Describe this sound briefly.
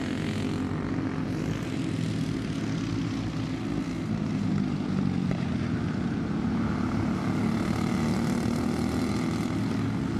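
Racing kart engines buzzing at speed, a steady drone whose pitch rises and falls as the karts accelerate and lift off.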